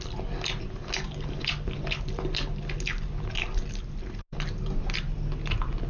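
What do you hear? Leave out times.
Close-miked eating sounds: fingers squelching rice into a wet chicken curry on a steel plate, along with chewing and lip smacks. The sounds come as a dense run of small wet clicks, broken by three very brief silences.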